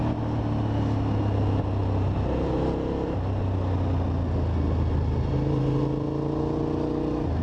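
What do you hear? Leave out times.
Cagiva Raptor's V-twin engine on the move, heard from the rider's seat.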